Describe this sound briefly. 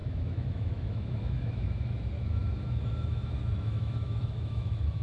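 Several classic cars and trucks passing slowly in a line, their engines running with a steady low rumble.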